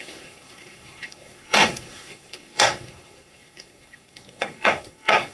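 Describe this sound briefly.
Long metal spoon knocking against metal cookware while rice is scooped and layered into the biryani pot.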